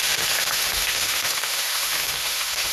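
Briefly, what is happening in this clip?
Sliced green peppers and mushrooms hitting hot oil in a sauté pan and sizzling.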